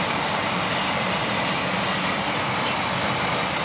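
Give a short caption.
An empty rake of flat freight wagons running through at speed without stopping: the steady noise of wagon wheels on the rails, continuous and even throughout.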